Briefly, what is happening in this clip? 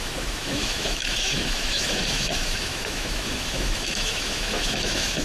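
Surf boat being rowed by its crew.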